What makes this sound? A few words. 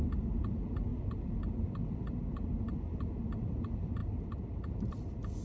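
turn signal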